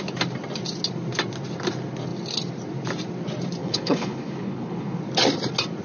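Scattered small clicks, scrapes and rustles of potting soil mixed with perlite being pushed and pressed by hand around a succulent in a terracotta pot, with a few sharper taps in the second half.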